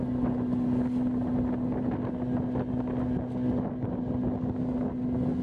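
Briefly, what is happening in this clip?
Boat motor running at a steady pitch while under way, with water rushing and splashing past the wooden hull.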